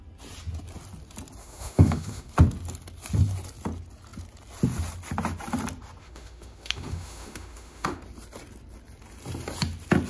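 Cloth rags and black plastic bags rustling and crinkling as a hand digs through the packing in a plastic tote, with irregular soft knocks as the wrapped parts and the tote are bumped.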